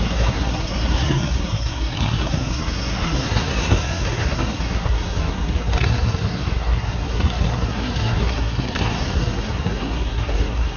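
Long-tail boat engine running steadily with a loud low rumble, its long-shaft propeller churning the water, and a thin high whine that drifts up and down in pitch.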